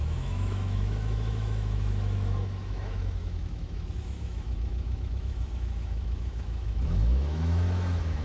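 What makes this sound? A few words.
car engine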